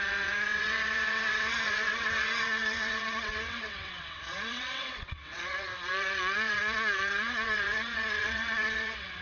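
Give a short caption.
A 65cc two-stroke motocross bike's engine is ridden hard.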